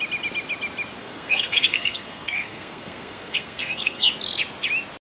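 Small birds chirping and twittering: first a fast, even trill of high chirps, then scattered, varied calls. The sound stops abruptly near the end.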